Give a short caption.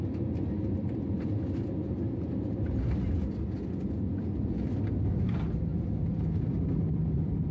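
Inside a twin-jet airliner's cabin, by the wing: a steady jet-engine hum on final approach.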